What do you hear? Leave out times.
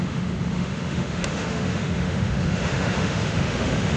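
Sea waves washing against shore rocks, with wind on the microphone and a steady low hum underneath; a few small clicks of handling scattered through.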